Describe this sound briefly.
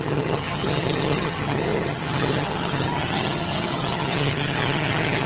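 John Deere 5036 tractor's three-cylinder diesel engine running hard under heavy pulling load.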